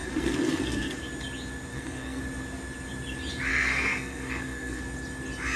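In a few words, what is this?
crow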